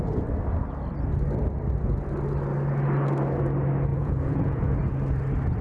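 Turboprop engines of a military transport plane overhead, a steady low hum with outdoor noise underneath, growing stronger about two seconds in.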